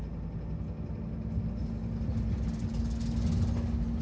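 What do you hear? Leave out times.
Interior sound of a city route bus on the move: engine and drivetrain hum over low road rumble. The hum holds a steady pitch.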